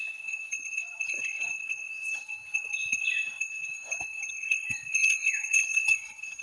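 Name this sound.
cow bell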